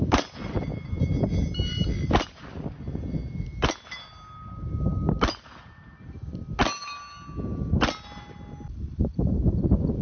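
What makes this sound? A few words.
revolver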